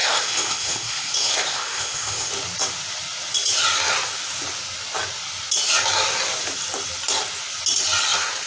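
Noodle pakoras deep-frying in hot oil in a metal karahi, sizzling steadily as they near the end of frying. A metal spatula stirs and turns them, knocking and scraping against the pan with sharp clicks every second or two.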